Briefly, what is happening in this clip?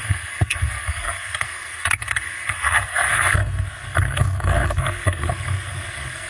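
Water sloshing and splashing around a surfboard, picked up by a GoPro mounted on the board, with an uneven low rumble and several sharp knocks against the board.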